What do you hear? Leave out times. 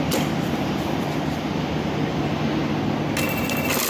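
Industrial single-needle lockstitch sewing machine running and stitching through cloth, with a steady motor hum.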